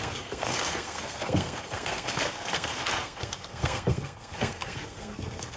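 Clear plastic bag and cardboard box rustling and crinkling as a plastic-wrapped dust bag is lifted out of a shipping box, with a few soft thumps of handling.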